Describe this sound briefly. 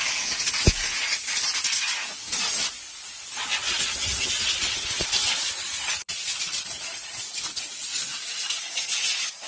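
Pressurised spray hissing in long, uneven bursts as parts of a worn-out clutch are sprayed clean, with a few dull knocks.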